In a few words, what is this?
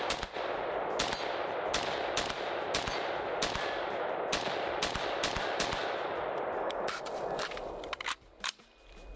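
rifle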